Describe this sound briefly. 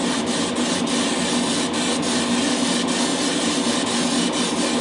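Airbrush spraying primer with a steady hiss over a constant motor hum, with fast scattered ticking throughout.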